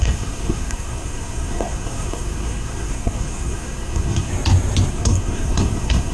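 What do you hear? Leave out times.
Typing on a computer keyboard.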